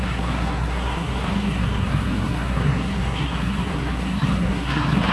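Steady outdoor ambience with insects chirping, over a constant low hum. A brief high squeak comes about four and a half seconds in.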